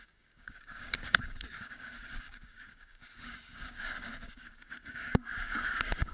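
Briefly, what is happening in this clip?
Handling noise from a handheld camera being moved about.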